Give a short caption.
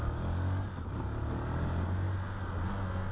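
Motorcycle engine running under the rider with a snapped clutch cable.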